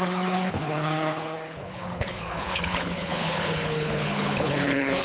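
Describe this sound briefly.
World Rally Car turbocharged four-cylinder engines revving hard up a hillclimb, the pitch climbing and dropping with each gear change.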